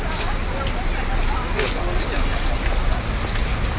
Zhangyang, Shanghai - Noon time
Noon time, in the Street, Walking through a variety of shops, Road traffic light slogan sounds, Traffic Sound, Binaural recording, Zoom H6+ Soundman OKM II
21 November 2013, 12:13